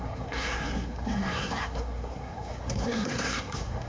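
A metal spoon stirring and scraping in a pot of simmering peas and coconut milk, in three short rough strokes, then a sharp tap of the spoon on the pot near the end.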